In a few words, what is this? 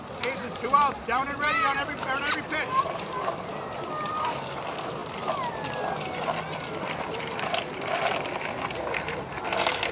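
crowd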